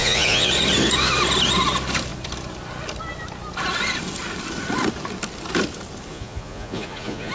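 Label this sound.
RC truck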